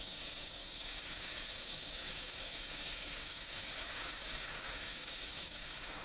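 Airbrush spraying black paint onto a cotton T-shirt, a steady high hiss of compressed air through the nozzle, easing slightly for a moment near the end.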